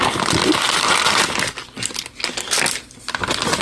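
Clear plastic bag and the plastic-wrapped items inside it crinkling as they are handled, in irregular bursts with short pauses.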